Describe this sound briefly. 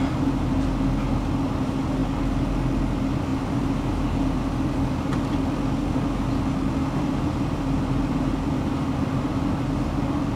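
Tram running with a steady rumble and a constant low hum.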